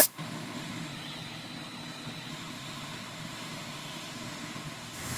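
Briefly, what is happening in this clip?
Sharp clicks from a hand-squeezed caulking gun's trigger and plunger rod as seam sealer is pushed out along body seams: a couple early.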